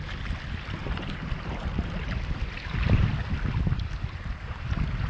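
Water rushing and splashing along the hull of a sailing canoe under way in choppy water, with wind buffeting the microphone in gusts, strongest a little past the middle and again near the end.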